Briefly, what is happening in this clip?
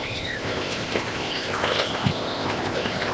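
Steady rushing water sound.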